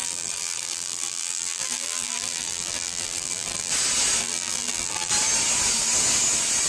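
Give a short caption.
Handheld circular saw cutting a long board, with the steady high whine and hiss of the blade through the wood.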